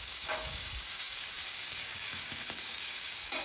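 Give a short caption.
Shredded hash browns sizzling in ghee on a hot flat-top griddle, with a metal spatula scraping and clacking against the cooktop as the patties are turned.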